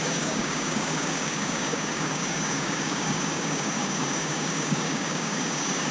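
Steady even hiss of creek water running over rocks, with a faint thin high whine held steady over it.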